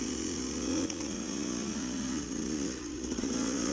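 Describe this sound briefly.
Dirt bike engine ridden on a trail.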